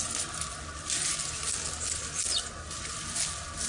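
Olive branches rustling as young leafy twigs are gathered by hand from the tree: about five short, crisp rustles over four seconds, faint.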